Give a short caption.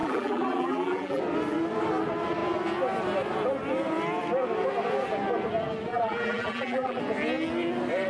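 Several car-cross buggies racing on a dirt track, their high-revving motorcycle engines rising and falling in pitch together as they accelerate through the corners.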